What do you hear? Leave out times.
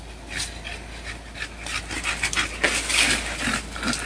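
A dog panting and sniffing, faint, with a few sharp clicks.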